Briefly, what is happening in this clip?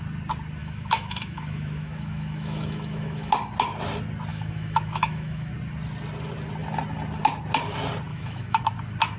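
Torque wrench and socket working the steel flywheel bolts being torqued to 108 Newton meters.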